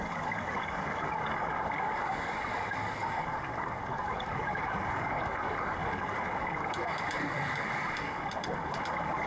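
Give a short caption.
Scuba regulator breathing heard through a GoPro's underwater housing: a steady muffled rush of water.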